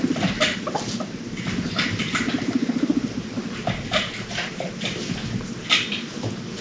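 Guinea pig rumbling: a low, rapid buzzing purr in short bouts, twice. It is mixed with scattered sharp clicks and rustles, the loudest a single click near the end.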